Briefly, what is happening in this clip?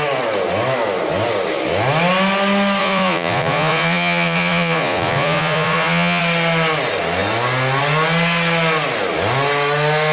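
Two-stroke chainsaw at full throttle cutting into a log.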